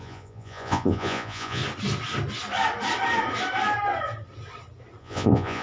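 Plastic scrub brush scrubbing wet, soapy laundry by hand: a quick run of rasping brush strokes on the cloth. There is one sharp knock near the end.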